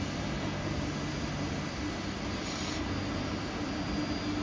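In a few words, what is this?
diesel locomotive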